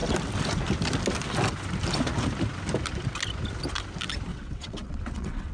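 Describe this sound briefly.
Loose logs of a wooden log bridge knocking and clattering under the tyres of a slow-moving 4x4, over the steady low rumble of its engine.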